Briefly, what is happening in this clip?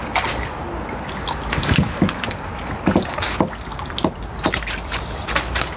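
A long-handled landing net being worked at the water's edge: irregular clicks, knocks and small splashes, over a steady low hum.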